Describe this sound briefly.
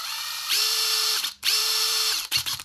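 Makita TD001G 40Vmax cordless impact driver's motor spinning with no load as the trigger is pulled again and again.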